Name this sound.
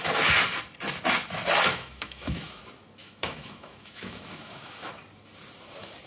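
oven loading board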